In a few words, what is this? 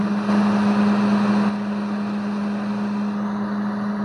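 white noise machine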